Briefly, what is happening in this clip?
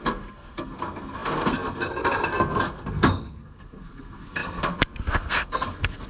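Irregular clunks and clatter of gear being handled on a boat, over a steady low rumble.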